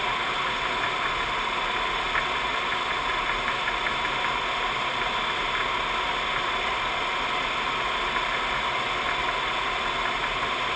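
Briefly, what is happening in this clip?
Steady cockpit noise of a C-5 Galaxy in level cruise flight: a constant rush of airflow and engine hum with a faint steady whine, unchanging throughout.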